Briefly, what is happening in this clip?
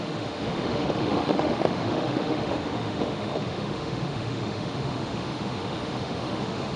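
Steady rush of a car-wash tunnel's blower dryers blowing air over the car, heard from inside the cabin.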